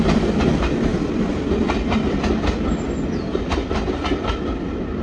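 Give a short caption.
Steam train passing.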